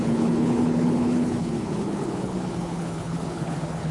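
A steady low mechanical hum over an even background rush, with a slightly higher tone in the hum dropping out about one and a half seconds in.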